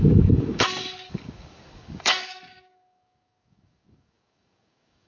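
Two shots from a suppressed Benjamin Bulldog .357 air rifle, each a sharp crack merged with the clang of the slug striking a hanging steel plate target, which rings briefly. The first comes about a second in, after a low rumble of handling noise, and the second, louder one about a second and a half later.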